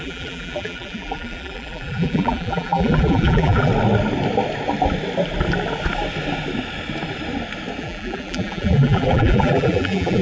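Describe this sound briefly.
Scuba diver breathing through a regulator, heard underwater.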